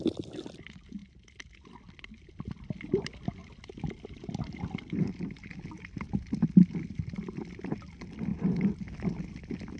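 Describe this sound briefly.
Muffled underwater gurgling and sloshing with scattered clicks, heard from below the surface.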